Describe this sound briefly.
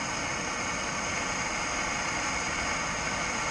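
MAP gas torch flame hissing steadily as it heats a boat's propeller hub to loosen the stuck propeller from its shaft.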